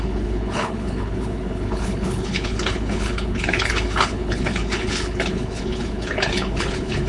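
Kitchen food-preparation sounds: scattered light clinks and rustling of utensils and packaging at a counter over a steady low hum.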